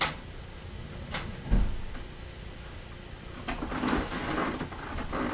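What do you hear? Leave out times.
A row of four fans (a Lasko high-velocity floor fan and Lasko, Pelonis and vintage Holmes box fans) running on low speed, a steady rush of air with a faint motor hum. Over it come scattered sharp clicks and knocks as the speed knobs are turned.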